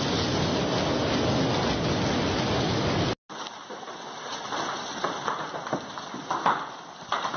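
Large hailstones pounding on wet pavement in a dense, steady roar. After a brief break about three and a half seconds in, an uneven clatter of hailstones striking concrete and splashing into a small pool, with separate sharp cracks among the patter.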